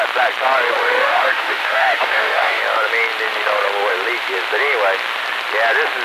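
Distant stations' voices coming in over a CB radio, garbled and hard to make out, under a steady hiss of static.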